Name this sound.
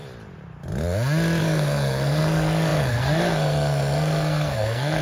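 chainsaw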